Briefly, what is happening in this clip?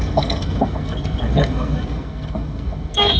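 Inside the cabin of a 1980 Toyota Corolla DX driving on a rough, uneven road: a steady low engine and road drone with frequent irregular sharp knocks from the body and suspension over bumps.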